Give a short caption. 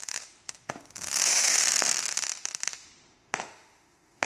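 Fisherman Fireworks' Last Revenge, a 25-shot 200-gram cake, firing shot after shot.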